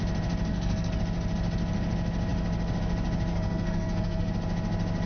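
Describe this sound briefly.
Helicopter in flight, heard from inside the cockpit: a steady drone of the engine and main rotor, with several constant whining tones over it.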